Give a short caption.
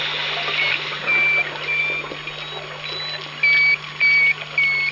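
Underwater ambience through a camera housing: a steady hiss and hum.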